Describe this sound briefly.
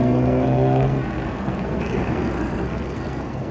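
Sports-car engines accelerating hard away one after another, the revs climbing and dropping back at each upshift.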